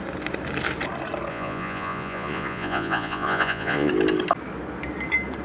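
Drink powder tipped from a sachet into a ceramic mug, then stirred with a wooden stick: quick small ticks and scrapes of the stick against the mug, busiest from about two and a half seconds in, and one light clink of the stick on the mug near the end.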